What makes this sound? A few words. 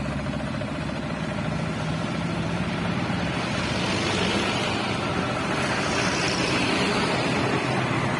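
truck engine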